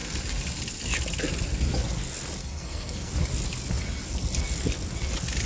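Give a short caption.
Bicycle riding over a muddy dirt track: a steady low rumble of wind and tyres on the microphone, with scattered clicks and rattles from the bike over bumps.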